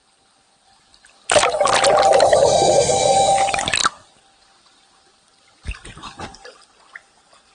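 Water running hard for about two and a half seconds, starting and stopping abruptly. A second, quieter and shorter spell of noise with a few knocks follows.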